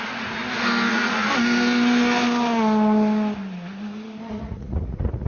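Rally car engine at full throttle, pitch climbing in steps with short breaks for gear changes, then falling away about three seconds in. About four seconds in it gives way to a gusty low rumble of wind on the microphone.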